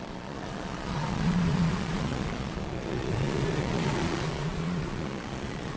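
Road traffic noise: a steady rushing sound with a low engine hum, swelling about a second in and easing off toward the end.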